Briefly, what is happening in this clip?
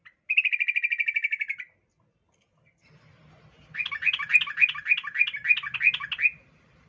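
Female yellow-vented bulbul calling in breeding condition, a call used to draw a male.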